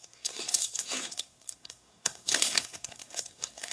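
A foil wrapper of a Panini Mosaic football card pack crinkling and tearing open, in two main bursts of rustling about half a second and two and a half seconds in, with more crinkling near the end.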